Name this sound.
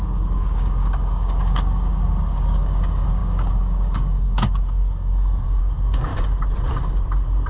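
truck engine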